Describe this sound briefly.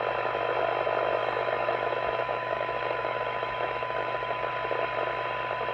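Harrier CBHQ CB base station receiver playing a weak test signal through its speaker: a steady tone buried in hiss, heard while the receiver's IF coils are being aligned on a low-level signal.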